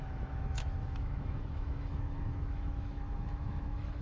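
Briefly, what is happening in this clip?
Boat's outboard motor running under way, its pitch rising slowly, over a heavy low rumble of wind and water.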